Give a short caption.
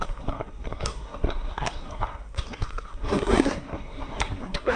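Close-miked eating: biting and chewing of malatang hot pot food dipped in sesame sauce, a dense, unbroken run of small mouth clicks and smacks.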